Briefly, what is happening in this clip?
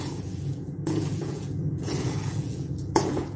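A dry, crumbly laddu mixture of roasted wheat flour, fried edible gum and sugar being stirred and scraped around a plate. A few sharp clinks and knocks stand out.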